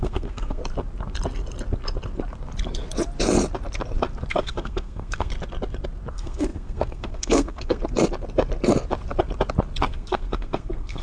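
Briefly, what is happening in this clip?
Close-miked eating: crisp crunching bites and wet chewing of spicy food, including tiny striped melons, baby octopus and sauce-coated enoki mushrooms, with a quick, irregular run of clicks and crackles.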